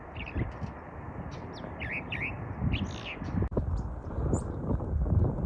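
Small birds chirping outdoors: a scattering of short, high calls over a steady background hiss.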